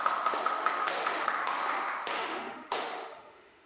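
A small audience clapping in welcome, a dense patter of hand claps that dies away a little after three seconds in.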